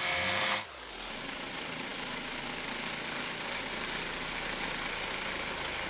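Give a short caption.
Ryobi 2300 PSI electric pressure washer starting to spray through its turbo nozzle.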